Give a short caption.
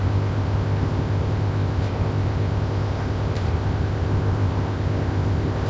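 Steady low machine hum with a few faint, scattered clicks.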